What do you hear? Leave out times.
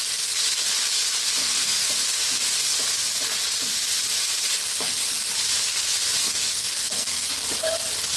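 Chopped garlic sizzling in hot oil in a steel wok, with a few sharp knocks of a metal spatula.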